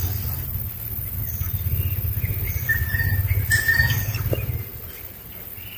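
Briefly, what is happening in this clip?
Birds chirping again and again in the background, short high calls throughout, with scattered light clicks.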